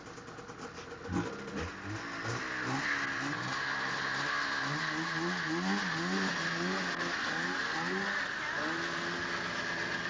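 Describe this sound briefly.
Snowmobile engine revving up and down unevenly as the sled gets going.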